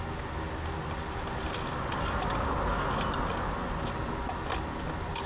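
A steady low mechanical hum, like a car engine running, with light clicks and ticks scattered through it.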